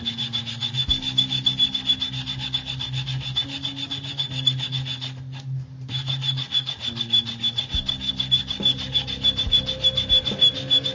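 Sandpaper on a wooden sanding block rubbed fast back and forth across the end of a small wood blank held in a vise: an even, rhythmic rasping that stops briefly about five and a half seconds in, then resumes.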